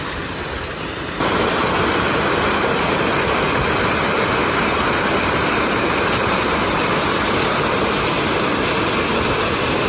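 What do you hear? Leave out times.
Pool water features running.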